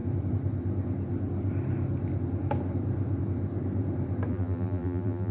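A steady low rumbling hum with a few faint, short clicks, about two and a half seconds in, near the middle and at the end.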